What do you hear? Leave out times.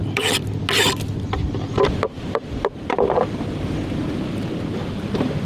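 Kitchen knife cutting dragon fruit on a wooden cutting board: sharp knocks of the blade hitting the board at irregular intervals, some in quick runs.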